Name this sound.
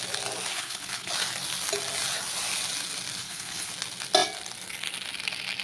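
frying rice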